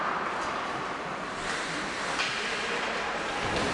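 Steady, even din of an ice hockey game in an indoor rink, with a few sharp knocks through it, about three in all.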